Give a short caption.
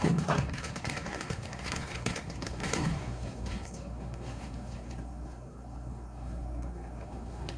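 Plastic instant-noodle packet crinkling and rustling as it is handled, over a steady low hum.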